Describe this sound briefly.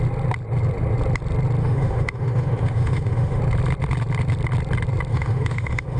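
Steady, loud low rumble of wind buffeting the microphone of a handlebar-mounted camera on a road bicycle riding at speed.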